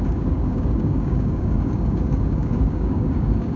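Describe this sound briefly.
Jet airliner cabin noise in flight, heard from inside the cabin: a steady low drone of engines and rushing air, with a faint steady hum riding on it.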